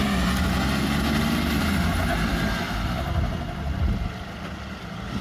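GAZ-69 offroad trial special's engine revving under load as the vehicle climbs through a muddy gully. About three seconds in, the engine eases off and runs quieter.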